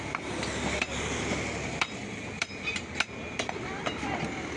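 Heavy butcher's cleaver chopping beef on a wooden stump block: about ten sharp, uneven blows of the blade through meat into the wood.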